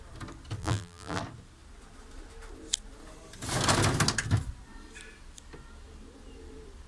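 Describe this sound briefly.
Pigeons cooing in a small wooden loft.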